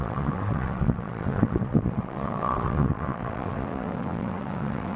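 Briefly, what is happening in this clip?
Goodyear blimp's propeller engines droning steadily in flight.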